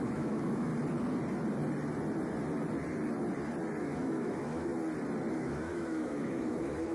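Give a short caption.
Loud, steady mass of motorcycle engines running and revving together at close range. Several engine pitches rise and fall over one another.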